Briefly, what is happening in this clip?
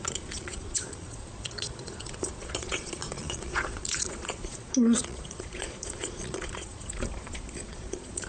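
Close-miked chewing of boiled pelmeni (Russian dumplings) with cheese sauce: soft, wet mouth sounds with many short sharp clicks and smacks.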